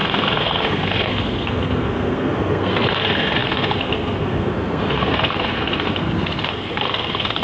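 Mini excavator's engine running, with three bursts of rapid hammering rattle, each about a second long, the first about two and a half seconds in.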